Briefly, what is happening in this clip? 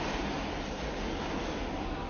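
A subway train rumbling through the station.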